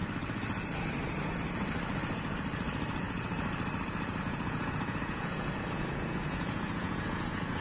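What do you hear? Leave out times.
Diesel engine of a homemade motorcycle running steadily under way.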